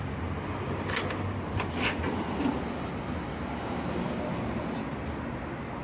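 A few sharp clicks as the ignition key is turned on a Suzuki GSX-R1000 K6, then a steady high whirr for about three seconds that cuts off suddenly: the fuel pump priming at key-on, with the engine not yet running.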